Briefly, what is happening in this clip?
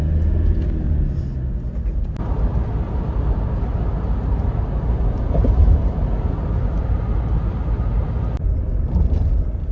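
Car driving, heard from inside the cabin: engine and tyre rumble, the engine note rising and falling as the car pulls away.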